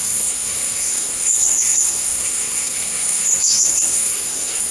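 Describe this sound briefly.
Morning forest-clearing ambience.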